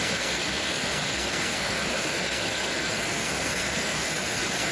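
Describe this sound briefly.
Small rocky stream rushing and splashing over boulders down a low cascade: a steady, unbroken rush of water.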